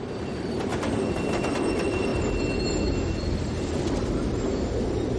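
A steady low rumble with faint, thin high squeals held for a second or two and a few sharp clicks.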